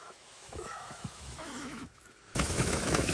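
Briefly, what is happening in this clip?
Zipper of a rooftop tent's door being pulled open.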